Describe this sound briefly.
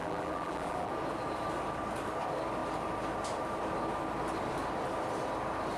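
Volvo B9TL double-decker bus heard from inside while on the move.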